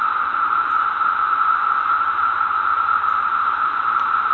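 Steady, unchanging hiss, a band of noise sitting in the middle of the pitch range with nothing else on top of it.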